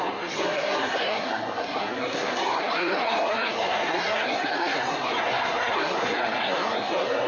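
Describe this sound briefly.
Crowd chatter: many people talking at once in a large banquet hall, a steady hubbub of overlapping voices.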